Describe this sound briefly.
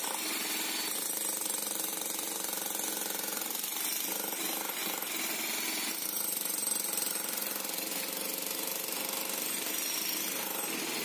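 Electric jackhammer breaking up concrete pavement, hammering continuously, with a portable Nishikawa gasoline generator running alongside to power it.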